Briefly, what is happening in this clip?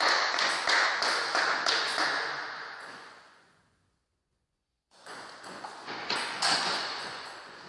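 Table tennis rally: the ball clicking off the rackets and bouncing on the table in quick succession.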